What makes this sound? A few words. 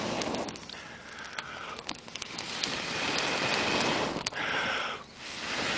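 blowing air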